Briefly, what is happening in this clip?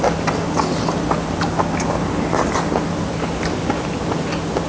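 Close-up mouth sounds of a man eating jjamppong noodle soup with chopsticks: many small chewing clicks and smacks.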